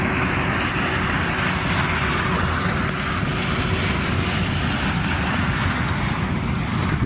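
Steady drone of a combine harvester working close by, mixed with heavy wind rumble on the microphone; it falls away abruptly near the end.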